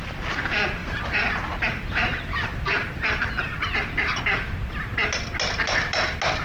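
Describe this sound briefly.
Hammer driving a chisel into the old mortar between the stones of a wall.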